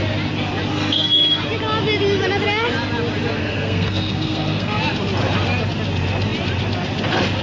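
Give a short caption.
JCB backhoe loader's diesel engine running steadily with a low hum, with voices from the crowd talking around it.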